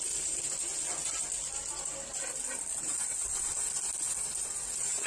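Butter sizzling under pav buns toasting in a nonstick frying pan, a steady hiss, with a light knock near the end.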